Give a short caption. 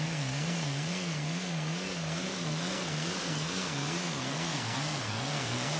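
International Harvester 1066 Super Farm pulling tractor's turbocharged diesel engine running flat out under load while pulling the sled, with a broad rush of noise over the engine note.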